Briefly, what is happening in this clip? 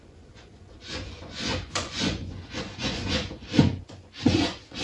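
Pencil drawing on a large paper sheet taped to a board on an easel.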